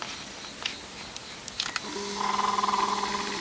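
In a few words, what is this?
cat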